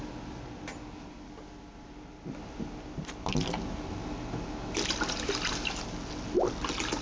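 Old reef-tank water running from a siphon hose into a plastic bucket during a water change, splashing as the bucket fills; louder from about three and a half seconds in.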